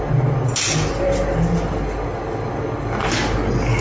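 Two brief sharp clicks, a loud one about a second in and a fainter one near three seconds, over a faint low voice in the first couple of seconds.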